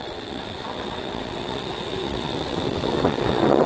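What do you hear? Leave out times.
Electric tram running past on street track.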